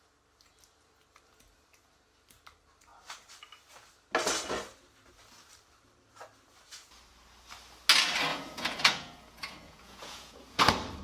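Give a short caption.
A few sharp knocks and clatters of the tray and utensils while barbecue sauce is brushed onto the ribs.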